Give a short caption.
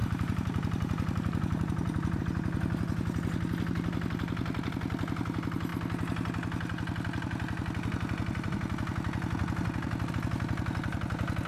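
Single-cylinder diesel engine of a Quick Impala two-wheel hand tractor running steadily under load while plowing a flooded rice paddy, with a rapid, even putt-putt beat.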